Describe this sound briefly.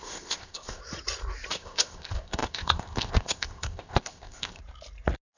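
People eating, chewing and crunching food, with many sharp, irregular clicks.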